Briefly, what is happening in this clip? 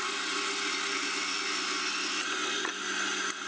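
Bandsaw running and ripping strips off a hardwood block: a steady sawing hiss over the machine's hum.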